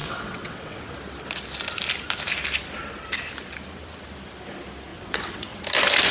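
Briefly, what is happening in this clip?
Plastic bin liner and plastic tubs crinkling and rustling in irregular bursts as slime is scraped and tipped out of the tubs into a bag-lined plastic waste basket.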